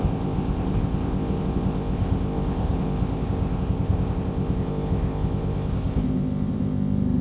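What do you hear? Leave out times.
Semi truck's diesel engine running under load on the road, heard from inside the cab.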